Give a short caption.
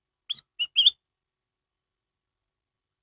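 Ruby-throated bulbul (kutilang emas) singing short, clear, rising whistled notes: one note.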